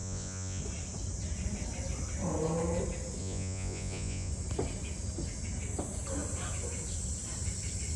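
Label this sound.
cicadas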